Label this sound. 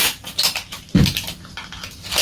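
plastic wrapper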